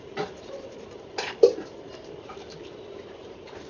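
A hand sloshing and rubbing food in water in a plastic bowl, with a few small knocks and clicks against the bowl, the sharpest about one and a half seconds in, over a steady faint hum.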